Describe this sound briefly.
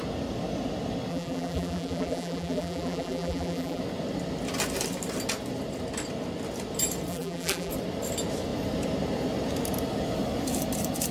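Small plastic clicks and taps as a computer mouse's shell and parts are handled during disassembly, over a steady low background hum.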